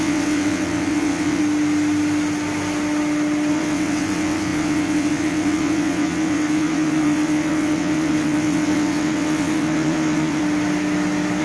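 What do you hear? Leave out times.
Straw bale crushing and grinding machine, a rotary tub cutter combined with a hammer mill and driven by electric motors with a blower fan, running steadily while it grinds straw. A constant loud drone with a strong low hum.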